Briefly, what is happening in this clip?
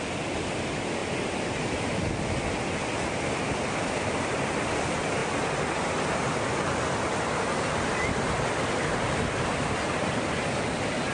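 Waterfall's water rushing in a steady, even noise.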